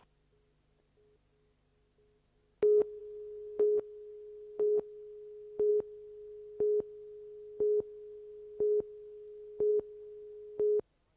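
Broadcast line-up tone under a station ident slate. A steady mid-pitched tone, faint at first and then loud from about two and a half seconds in, with a short louder beep once a second, nine beeps in all. It cuts off suddenly near the end.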